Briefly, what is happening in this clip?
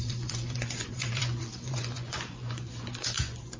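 Scattered soft clicks, taps and paper rustles as hands press down a folded newspaper and pull tape from a desk tape dispenser.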